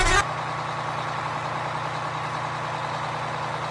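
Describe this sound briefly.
Truck engine sound running steadily, with loud horn honks.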